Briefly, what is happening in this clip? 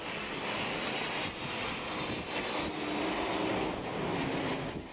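Twin-engine widebody jet freighter passing low overhead on final approach with gear down.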